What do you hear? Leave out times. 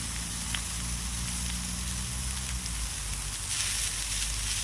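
Steak sizzling in a small pan on a canister gas stove, a steady hiss of frying over the burner's flame, with the odd faint pop.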